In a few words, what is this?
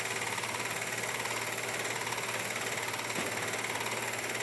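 excavator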